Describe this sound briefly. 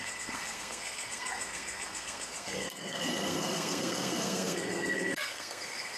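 Night insects, crickets among them, chirping steadily in high, even trills.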